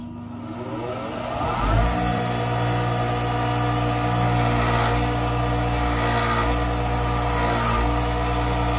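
Bench grinder switched on, its motor spinning up over about two seconds to a steady hum. A steel nut is then held against the wheel, grinding with a rough rasp that swells now and then.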